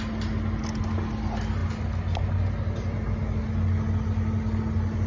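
A steady low mechanical hum, like a running engine, with one short faint click a little past two seconds in.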